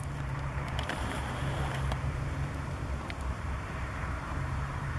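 John Deere farm tractor's diesel engine running steadily while pulling a plough, a low even drone. The sound drops out for a moment at the very start, and a few faint clicks come through about one and a half seconds in.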